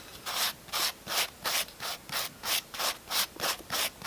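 A wooden spreader rubbing across a slice of crustless white sandwich bread as it spreads mayonnaise, in about a dozen short back-and-forth strokes at roughly three a second.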